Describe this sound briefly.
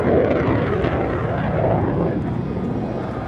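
A Royal Danish Air Force F-16AM's single Pratt & Whitney F100 turbofan running in full afterburner on take-off and climb-out.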